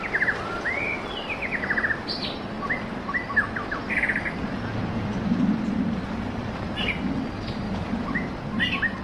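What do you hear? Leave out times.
Birds chirping, a mix of short chirps and rapid trills that come and go throughout, over a faint steady hiss.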